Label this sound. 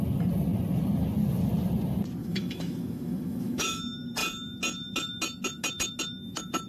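forge, hammer and anvil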